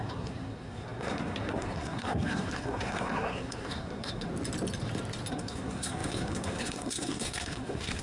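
Hands handling a hose fitting and a plastic water tank: irregular clicks, clinks and rattles, with one sharp knock about two seconds in.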